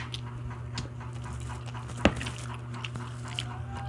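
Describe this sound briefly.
Close-up eating sounds: wet chewing, lip-smacking and small clicks as people eat grilled barbecue skewers and rice by hand, over a steady low hum.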